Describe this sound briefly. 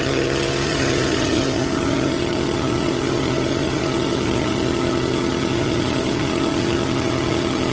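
Engine of a ride-on motorized concrete buggy (Georgia buggy) running steadily at an even pitch.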